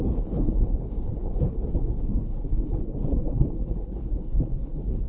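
Low, uneven rumble of wind buffeting the microphone, easing off toward the end.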